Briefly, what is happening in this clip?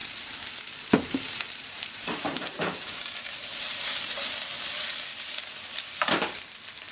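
Sliced onions sizzling steadily as they fry in a non-stick frying pan, stirred with a wooden spatula, with a handful of sharp knocks scattered through it.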